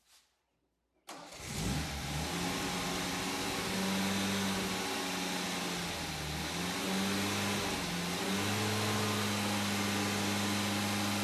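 Freshly rebuilt MG B-series 1800 four-cylinder engine starting about a second in, its revs rising and falling for several seconds, then held at a steady raised speed for cam break-in.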